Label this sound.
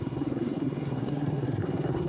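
vehicle engine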